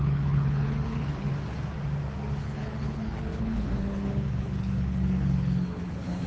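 An engine running steadily, a low drone whose pitch shifts slightly a few times.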